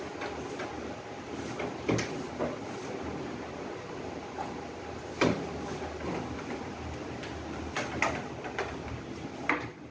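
Split air conditioner being serviced inside a plastic cleaning cover: a steady rushing noise with a few sharp knocks from the work on the unit, the loudest about halfway through.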